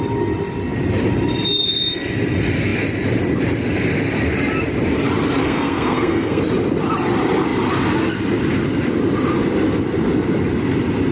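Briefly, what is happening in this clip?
ÖBB diesel locomotive hauling a track-maintenance train past at close range.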